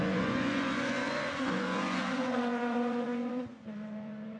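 Rally car engine running hard at high revs as the car speeds past. Its pitch shifts once about two seconds in, and the sound drops off sharply near the end as the car pulls away.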